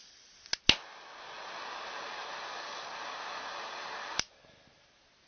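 A lighter clicked three times, then a steady hiss of gas and flame for about three and a half seconds, cut off by another click.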